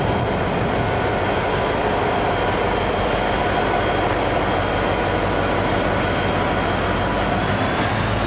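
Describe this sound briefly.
Class 59 diesel-electric locomotive, with its two-stroke V16 engine, passing close by at loud, steady level.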